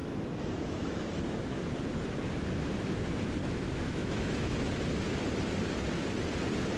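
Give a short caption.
Steady rush of surf breaking on a beach, mixed with wind buffeting the microphone.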